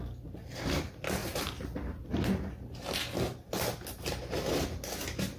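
Hand snips cutting through a flexible aluminum foil dryer vent duct with a harder reinforcing material in it: a string of short, irregular cuts.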